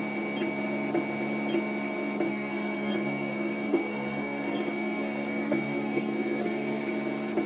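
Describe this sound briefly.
Scratch-built 3D printer running a print: its stepper motors give a steady hum and a high whine as the print head moves.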